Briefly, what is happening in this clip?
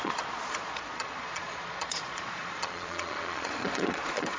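Handling knocks inside a Volkswagen Passat B5.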